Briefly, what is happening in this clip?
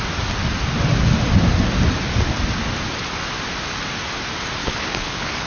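Hand and glass dip pen moving over paper on a desk.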